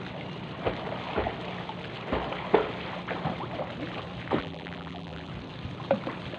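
Pool water splashing and lapping close by as a person swims, with irregular small splashes every half-second to a second over a steady wash of water.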